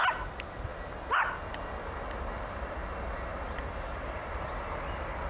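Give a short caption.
A dog barking.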